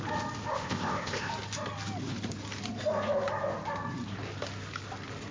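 Puppies whining and yelping as they play, in two bouts of short high-pitched calls with a few light knocks between them.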